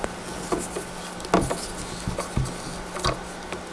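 Screw being driven by hand with a Phillips screwdriver through a wooden doll high chair's tray arm into a plastic insert: irregular small clicks, taps and rubbing, with a couple of louder knocks.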